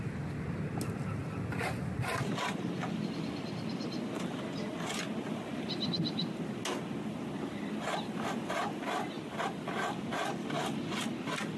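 Rakes scraping and rustling through dry grass and leaves on a lawn, in a run of short, sharp strokes that come more often in the second half.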